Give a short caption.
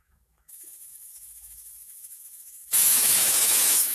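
Stainless-steel pressure cooker on a gas burner letting off steam through its weight valve, giving a cooker 'whistle': a softer hiss builds.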